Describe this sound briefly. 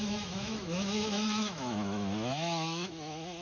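Small youth dirt bike's two-stroke engine revving hard under load on a steep dirt climb, the revs surging and falling again and again.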